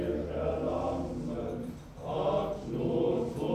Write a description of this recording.
funeral, choir, hot summer day.